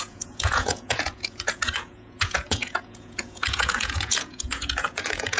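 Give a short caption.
Computer keyboard typing: short runs of quick keystrokes with brief pauses between them.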